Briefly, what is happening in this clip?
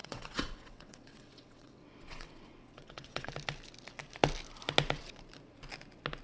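Hands working potting soil around a begonia in its pot during repotting: irregular rustling and crinkling with scattered clicks and taps.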